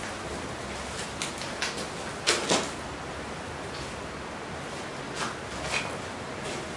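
Footsteps and small scuffs and knocks as people move through a dark, empty room, over a steady low hiss; the sharpest is a quick pair of knocks about two and a half seconds in.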